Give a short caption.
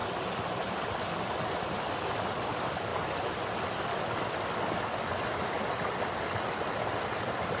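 Water rushing steadily through a drainage-ditch culvert pipe, fed through a broken-out beaver dam, with the pipe at full flow.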